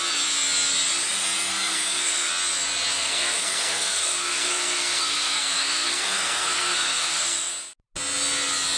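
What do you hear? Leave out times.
Electric angle grinder grinding down weld seams on a narrowboat's steel cabin side and handrail: a steady, harsh grinding with the motor's whine wavering in pitch as the disc bears on the steel. The welds are being dressed flush so that no filler is needed.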